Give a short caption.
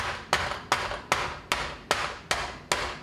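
Rubber mallet tapping a metal pin back into a field tripod's leg clamp.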